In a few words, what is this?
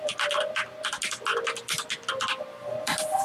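keyboard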